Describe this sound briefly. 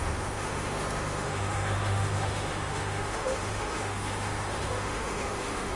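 Aquarium water circulation running: a steady rush of moving water with a low, even hum underneath.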